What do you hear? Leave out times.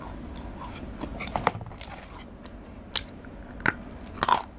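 Close-miked chewing of Dairy Milk chocolate, with irregular sharp crunches.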